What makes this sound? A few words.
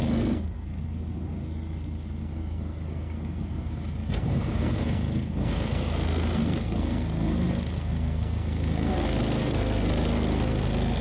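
boat engine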